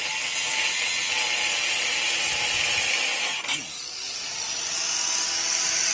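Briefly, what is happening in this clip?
Ryobi angle grinder's cutting disc grinding through a steel wheel stud held in a vise, a steady harsh grinding.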